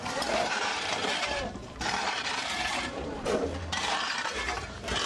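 Metal hoes scraping dirt and gravel off concrete and asphalt in repeated strokes, with clinks of stones against the blades.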